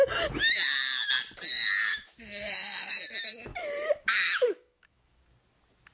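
A person's high-pitched screaming: several shrill yells one after another, which cut off suddenly about four and a half seconds in.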